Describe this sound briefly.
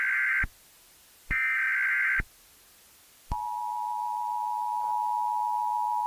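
Emergency Alert System header tones.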